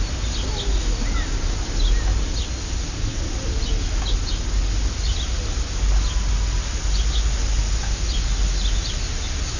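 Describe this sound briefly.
Chopped broccoli and green beans sizzling in oil in a frying pan: a steady hiss dotted with many small, quick crackles, over a low steady hum.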